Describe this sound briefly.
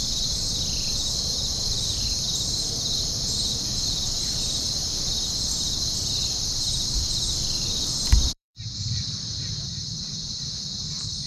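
Steady, dense, high-pitched chorus of crickets and other insects in woodland.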